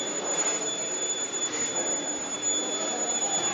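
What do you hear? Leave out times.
100 kW IGBT induction melting furnace installation running: a steady high-pitched whine over a constant machinery din.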